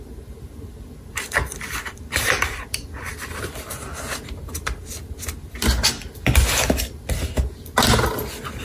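Cardstock being handled and pressed on a cutting mat: paper rustling and rubbing, with several sharp clicks and taps, beginning about one and a half seconds in after a quiet start.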